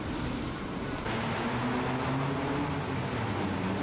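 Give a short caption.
Steady low rumble of city traffic and a passing train.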